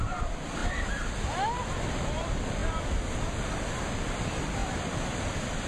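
Ocean surf surging over a rock ledge and pouring into a sea pool, a steady rushing wash of breaking water.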